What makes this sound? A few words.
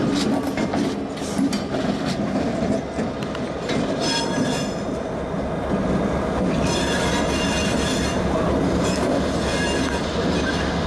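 locomotive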